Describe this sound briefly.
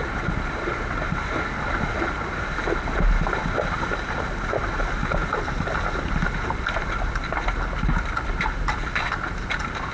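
Horses wading up a river, hooves splashing and knocking irregularly in the water, over a steady high hiss of background noise.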